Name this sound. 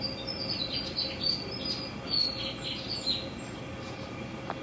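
bird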